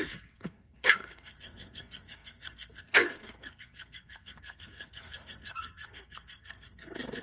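Pomeranians growling in a rapid, rasping run while tugging a plush toy, with two loud sharp barks about one and three seconds in, and a higher, wavering growl near the end.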